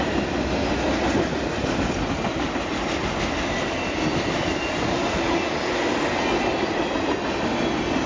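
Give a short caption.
Freight cars of a manifest train rolling past: a steady rumble of steel wheels on the rails.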